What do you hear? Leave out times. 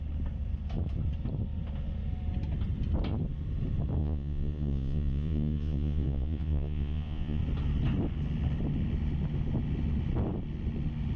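Yanmar VIO50-6A mini excavator's diesel engine running at a steady speed while the boom, arm and bucket are worked and the upper structure swings.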